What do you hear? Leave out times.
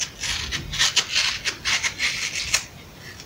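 Kitchen knife slicing through a mango.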